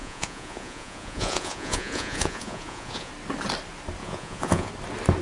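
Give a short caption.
Plastic LEGO bricks clicking and rattling as pieces are picked from a loose pile and pressed onto a BrickHeadz model: a string of light, irregular clicks.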